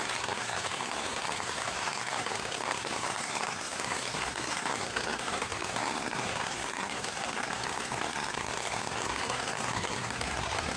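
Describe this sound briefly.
Steady rain falling over an open grassy field, an even hiss that keeps going without a break.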